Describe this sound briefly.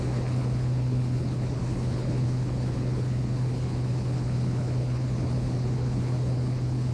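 Agricultural spray aircraft's engine and propeller running in a steady, unbroken drone in level low-altitude flight, with wind noise rushing over the cowling-mounted microphone.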